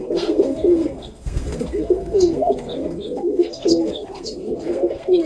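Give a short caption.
Many domestic pigeons and doves cooing continuously over one another, with faint chirps of small birds above them and a couple of sharp knocks.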